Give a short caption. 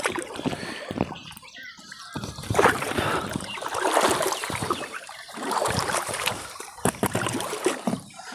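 Water sloshing and splashing in irregular surges, made by a person moving in the water while handling a fishing line.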